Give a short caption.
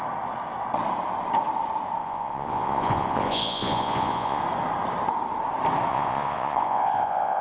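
Racquetball rally in an enclosed court: about a dozen sharp racquet strikes and ball hits off the walls and floor at irregular intervals, each echoing, with a few short shoe squeaks, over a steady hum.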